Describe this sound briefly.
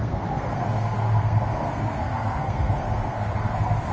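Steady rumble of highway traffic.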